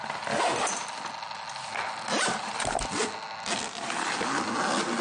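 Zipper on a black fabric suitcase being pulled along in several rasping strokes, with two sharp clicks about two and a half seconds in.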